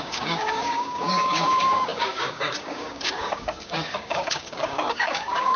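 Domestic chickens clucking as they peck at grain, with one long drawn-out hen call about half a second in and another near the end, over many sharp ticks of beaks striking the feed.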